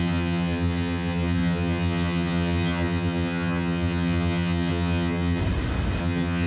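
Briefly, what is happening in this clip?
ÖBB Railjet passenger train passing a level crossing, wheels running on the rails with a rising and falling hum.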